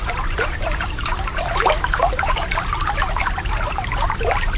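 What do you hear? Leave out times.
Water gently lapping and trickling at a shoreline: a continuous, moderate run of soft plinks and gurgles.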